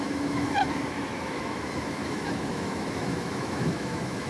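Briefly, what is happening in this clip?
A honey bee swarm buzzing steadily, with the wavering hum of single bees flying close past rising and falling in pitch.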